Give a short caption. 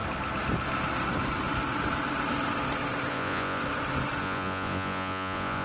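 Truck engine idling steadily.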